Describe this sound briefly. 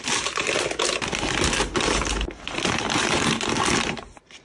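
Plastic snack wrappers and bags crinkling as packaged snacks are handled and set into a rolling cart.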